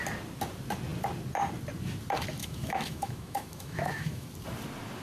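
Stone pestle pounding in a stone mortar: a run of sharp, irregular knocks with a short ring, about nine strikes, stopping about four seconds in, then a steady low hiss.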